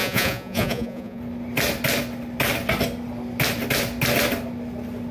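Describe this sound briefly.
Typewriter keys struck in quick runs of sharp clicks, broken by short pauses, over a steady low hum.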